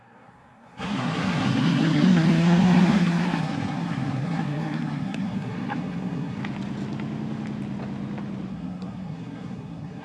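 Mercedes-Benz G 500's 4.0-litre V8 biturbo engine pulling at low speed off-road. It cuts in suddenly about a second in, its pitch rises and falls briefly, and then it settles into a steady drone with a few faint ticks.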